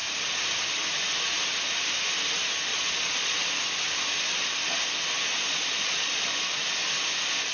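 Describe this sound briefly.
A steady, even hiss.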